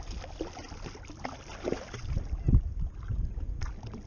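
Water splashing and lapping against a boat's hull as a hooked bonnethead shark swims and thrashes at the surface alongside, over a low rumble of wind on the microphone.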